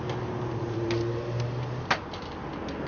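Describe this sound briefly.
Cordless drill-driver screwing the aluminium cover-frame pieces of a roof window in place.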